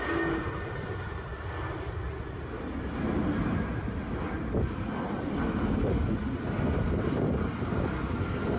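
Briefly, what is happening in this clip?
Jet engines of a Boeing 757 airliner at climb power just after takeoff.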